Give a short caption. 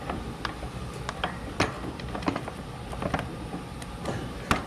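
Irregular metallic clicks and knocks from the rear suspension linkage of a Sherco/Scorpa trials bike as the top dog-bone bolt is wiggled and worked to line it up and push it through.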